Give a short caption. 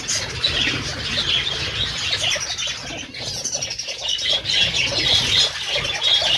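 Many caged birds chirping and twittering together without a break.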